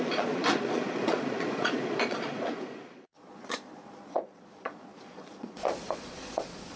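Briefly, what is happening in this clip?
A wooden spatula clicking against a wok while stir-frying over a gas burner, with a steady rush of cooking noise under it. After it cuts off suddenly, the spatula knocks and scrapes a few times against a metal rice-cooker pot as food is mixed.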